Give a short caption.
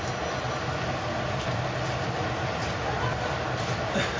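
Amtrak Pacific Surfliner train heard from inside the passenger car while rolling along: a steady rumble and hum of wheels on rail, with occasional sharp clicks from the track.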